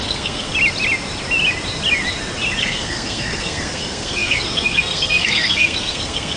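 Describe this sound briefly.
Songbirds chirping, with short rapid calls in scattered clusters, over a steady thin high tone and outdoor background noise.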